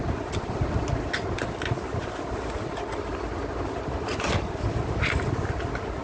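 A thin white cardboard box being handled and opened by hand: a few short scrapes and taps of card as it slides and its flaps are folded back, the loudest about four and a half and five seconds in. A steady low hum runs underneath.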